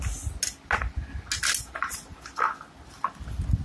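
Handling of a small cardboard phone box and its clear plastic tray and paper insert: scattered crinkles, clicks and light knocks, with a sharp click about a second in.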